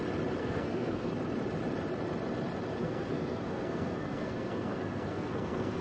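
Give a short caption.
Aircraft in flight: a steady, loud engine drone heard from inside the cabin, with a few faint steady whining tones over it.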